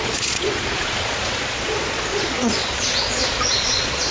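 Steady hiss of water, with a songbird singing a quick run of short, high, repeated notes through the second half. A brief rustle comes about half a second in.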